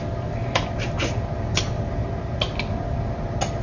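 Snow crab claw shell being cracked and pried open by hand: a handful of separate sharp cracks and clicks.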